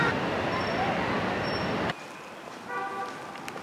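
Outdoor city ambience: a steady rushing noise that drops suddenly about two seconds in to a quieter background, with a short pitched honk near three seconds.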